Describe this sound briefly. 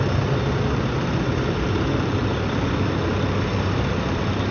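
Diesel engine of a 2011 Volvo VNL truck tractor idling steadily, with an even low hum.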